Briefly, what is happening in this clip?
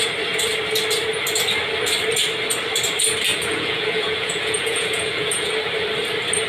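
Eating sounds: scattered soft clicks and smacks of chewing and of food being handled on a plate, over a steady background hum.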